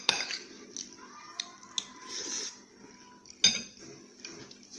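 Metal spoon clinking against a ceramic rice bowl: two sharp clinks right at the start and the loudest one about three-quarters of the way through, with softer ticks in between.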